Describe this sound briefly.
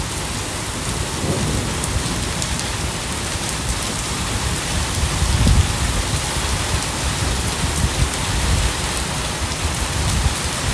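Rain falling steadily as an even hiss.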